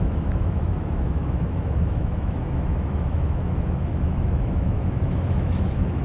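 Steady low rumble of wind on the microphone over open-air harbour background noise, with no distinct events.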